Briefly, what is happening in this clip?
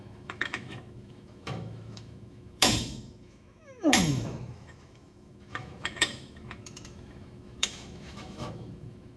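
Rear axle castle nut being tightened under heavy load with a socket on a long bar: four sharp creaks and pops as the nut and socket give way in jerks, in two pairs.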